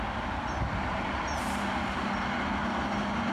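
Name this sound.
tram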